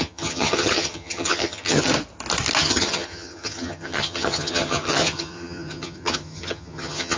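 Clear plastic wrap and packing tape on a cardboard box crinkling as the box is handled, with irregular crackles and a few sharper snaps, the loudest about five seconds in.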